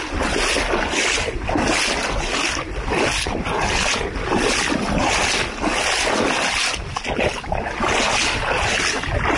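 Footsteps on the beach at a steady walking pace, about two a second, with wind rumbling on the microphone.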